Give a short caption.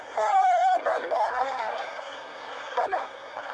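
An Italian amateur radio operator's voice received on single-sideband in the 80-metre band and played through the receiver.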